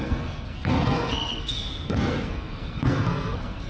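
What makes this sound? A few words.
basketball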